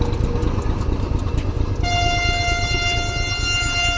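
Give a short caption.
Loud rumbling road noise.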